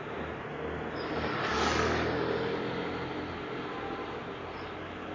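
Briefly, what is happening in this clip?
Steady low motor hum.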